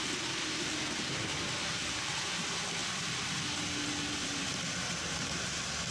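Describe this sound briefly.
TOMIX N-gauge model trains, an Odakyu 50000 series VSE and a 4000 series, running past on curved track: a steady running noise of their motors and wheels on the rails.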